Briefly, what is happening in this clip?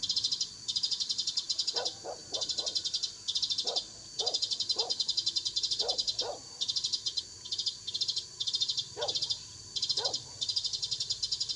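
Sparrow calls played from a bird-lure speaker.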